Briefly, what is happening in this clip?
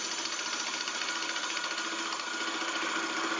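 Hand-held lathe tool cutting into a spinning poplar blank on a wood lathe: a continuous rasping hiss of wood being cut over a steady hum.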